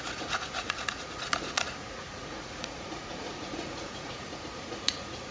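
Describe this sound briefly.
A garlic clove rubbed quickly across a stainless steel box grater.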